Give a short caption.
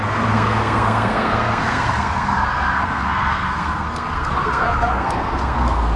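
Wind buffeting the microphone of a camera riding on a moving bicycle, with road traffic alongside.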